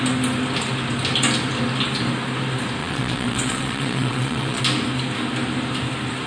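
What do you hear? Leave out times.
Steady rush of a kitchen sink tap running while squid are cleaned by hand.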